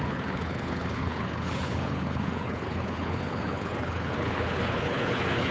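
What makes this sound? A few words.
vehicle engine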